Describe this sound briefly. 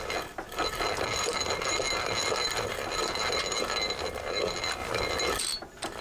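Restored Leytool Major two-speed egg-beater hand drill cranked steadily, its gears whirring with a clicking rattle as the twist bit bores into wood.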